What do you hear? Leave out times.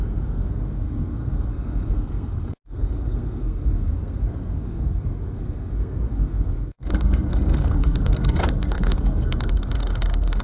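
Cabin noise of a Suzuki Carry mini truck on the move: a steady low engine and road rumble.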